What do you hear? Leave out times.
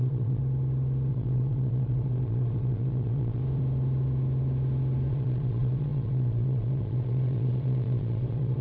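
Single-engine light airplane's piston engine and propeller at takeoff power, a loud, steady drone heard inside the cockpit through the takeoff roll, lift-off and initial climb.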